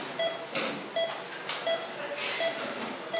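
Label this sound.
patient monitor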